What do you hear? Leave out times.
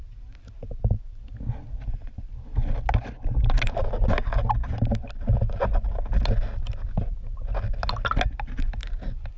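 Water sloshing and splashing around a swimmer, with scattered sharp clicks over a steady low rumble.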